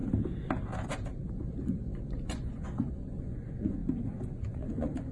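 Kittens play-fighting in a small plastic toy wrestling ring: scattered soft knocks, clicks and rustles of paws and bodies against the plastic ring and the carpet.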